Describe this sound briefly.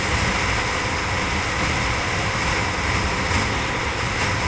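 Steady wind rushing over the microphone of a handlebar-mounted camera on a motorcycle under way on the highway, with the motorcycle's engine running underneath.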